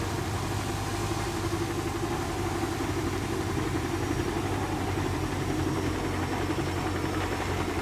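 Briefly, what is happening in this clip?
Heavy diesel earthmoving machinery running steadily at work.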